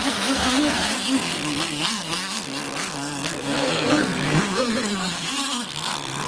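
Several radio-controlled racing catamarans running flat out, their motors' pitch rising and falling over and over as they throttle through the course.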